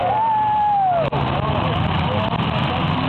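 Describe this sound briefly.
Demolition derby cars' engines running and revving loud and rough.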